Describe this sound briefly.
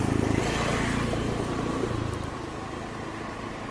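A motor vehicle's engine passing by.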